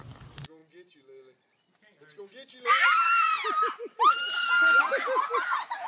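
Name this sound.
screaming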